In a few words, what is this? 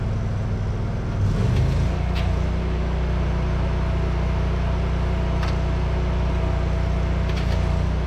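engine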